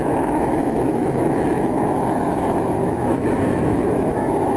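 Avro Vulcan bomber's four Olympus jet engines heard from afar as a steady, loud rumbling roar.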